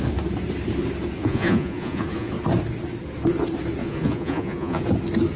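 Cardboard box and packaging being handled and opened: scattered knocks, taps and rustles of cardboard and paper, with one sharper knock about halfway through.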